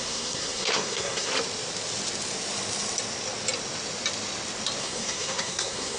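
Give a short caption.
Thick steak sizzling and crackling on a hot griddle plate over a gas camping stove.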